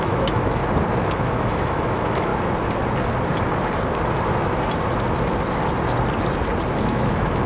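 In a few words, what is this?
ambient noise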